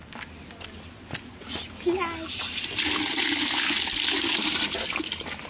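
Water running from an outdoor standpipe tap onto hands and the concrete basin below, coming on loud about two and a half seconds in and easing off near the end.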